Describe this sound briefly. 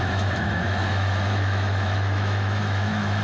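USRA B-Mod dirt modified's V8 engine running hard at racing speed, heard loud from inside the cockpit.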